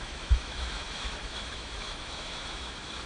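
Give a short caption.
Water rushing past the hull and churning in the wake of a Drabant 27 sailboat under sail, with wind buffeting the microphone.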